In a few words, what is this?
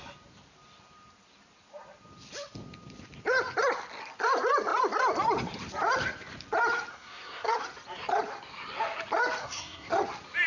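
dog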